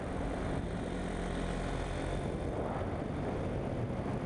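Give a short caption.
Paramotor engine and propeller running steadily in flight under a rush of wind noise.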